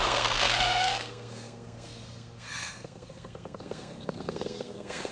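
A small dirt bike skids to a stop in a loud burst of noise lasting about a second. Its engine then idles with a rapid putter.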